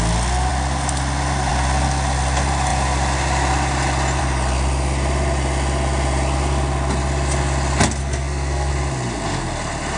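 Bobcat 753 skid-steer loader's diesel engine running steadily under throttle while it works brush with its bucket. A single sharp knock comes about seven and a half seconds in, and the engine speed drops near the end.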